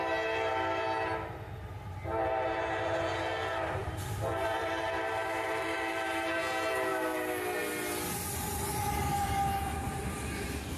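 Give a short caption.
CSX freight locomotive's multi-note air horn sounding a series of long blasts with a short one between, growing louder as the train approaches the grade crossing.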